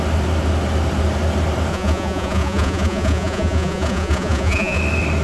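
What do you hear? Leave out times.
Inside a 2800 Class diesel multiple unit on the move: its underfloor diesel engine running with a steady low drone over rail and running noise.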